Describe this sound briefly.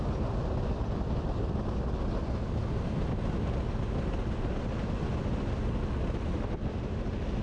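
Engine and road noise inside the cab of an older vehicle cruising on the highway, with wind rushing on the microphone.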